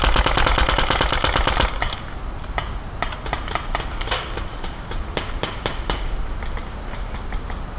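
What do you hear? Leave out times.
Paintball markers firing in rapid strings of sharp pops, volley after volley with pauses between, some shots loud and close and others fainter.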